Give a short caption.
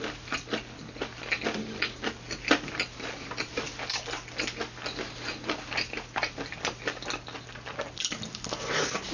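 Close-up eating sounds of crispy fried coconut shrimp and onion rings dipped in cheese sauce: bites and chewing with irregular crunching throughout.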